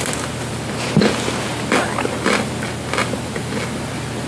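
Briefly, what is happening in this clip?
A Nova Scotia duck tolling retriever moving over wood-chip mulch with a toy in its mouth: scattered crunches and clicks.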